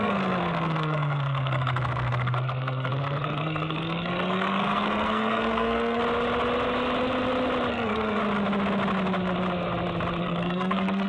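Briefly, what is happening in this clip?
Go-kart engine heard onboard through a lap, its pitch rising as it accelerates and falling as it slows for corners several times.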